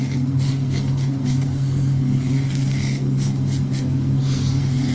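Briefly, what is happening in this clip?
Edwin Jagger double-edge safety razor with a King C. Gillette blade scraping through lathered beard stubble in many short strokes, over a steady low hum.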